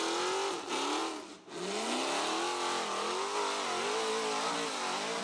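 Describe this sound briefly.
Rock bouncer race buggy's engine revving hard under load on a hill climb. Its pitch rises and falls again and again as the throttle is worked, with a few sudden short drops.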